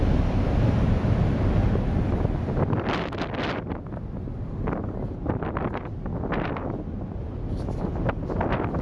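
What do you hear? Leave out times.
Wind buffeting the microphone on a ship's open deck.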